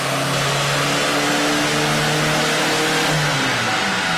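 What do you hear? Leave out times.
Turbocharged Volkswagen Golf Mk4 engine on a chassis dynamometer, driving the rollers.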